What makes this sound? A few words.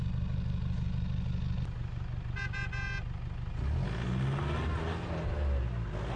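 car exhaust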